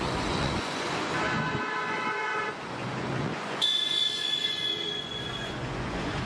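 Two long vehicle horn blasts over road and engine noise: the first about a second in, lasting just over a second, the second, louder and higher, starting about three and a half seconds in and held for about two seconds.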